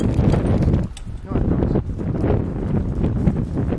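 Rough rustling, scuffling and bumping on a helmet camera's microphone in dry grass just after a bicycle crash, coming in uneven bursts about a second apart.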